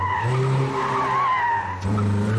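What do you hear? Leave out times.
Peugeot 206 hillclimb car accelerating hard through a bend.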